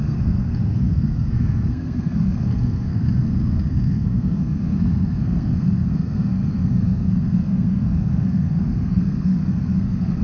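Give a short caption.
Steady low rumble of an airliner cabin in flight: engine and airflow noise heard from inside the cabin.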